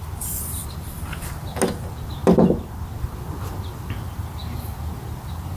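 Thin metal stiffener strip being slid out of a rubber wiper-blade refill by hand: faint rubbing, then a sharp click about one and a half seconds in and a short squeak just after.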